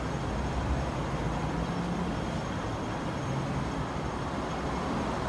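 Steady road traffic noise: a continuous low rumble and hiss with no distinct events.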